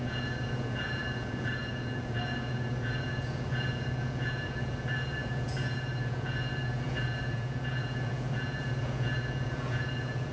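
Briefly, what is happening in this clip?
Amtrak locomotives running at the station tracks: a steady low hum with a thin, steady high whine over it, unchanging throughout.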